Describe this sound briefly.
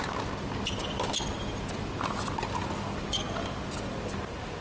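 Tennis balls being struck by rackets and bouncing on a hard court.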